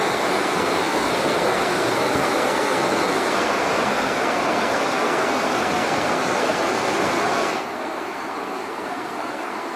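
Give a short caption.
Steady rushing of a shallow mountain river running over rocks.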